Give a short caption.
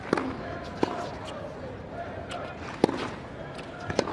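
A tennis rally.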